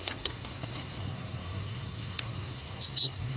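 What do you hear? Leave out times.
Fledgling American goldfinch calling.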